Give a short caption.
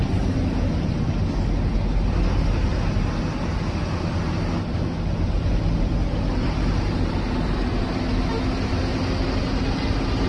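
Bus engine running steadily under way with heavy road and wind noise, heard from inside the bus cabin at the windscreen.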